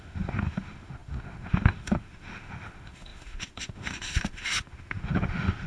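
Close rustling and scraping of clothing and gear against rock as a hunter shifts his position right beside the microphone, with scattered knocks and sharper scuffs, the loudest about one and a half seconds in and again between three and a half and four and a half seconds in.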